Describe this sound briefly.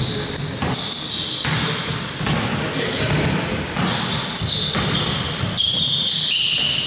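Basketball game play: the ball bouncing on the court, with many short, high sneaker squeaks as players move.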